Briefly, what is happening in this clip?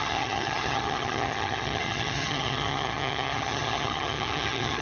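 The four Rolls-Royce Trent 500 turbofan engines of an Airbus A340-600 running at takeoff thrust, a steady jet roar through the takeoff run and liftoff.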